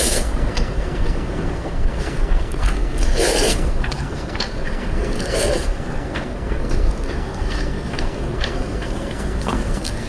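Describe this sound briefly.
Close-miked eating of instant ramyun noodles.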